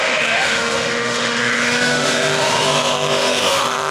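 Drag boat's supercharged engine running at high revs on a run down the course, its pitch held steady over the rush of spray.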